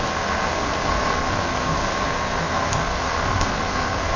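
Three sharp computer-mouse clicks, one shortly after the start and two close together past the middle, over a steady recording hiss with a faint steady whine.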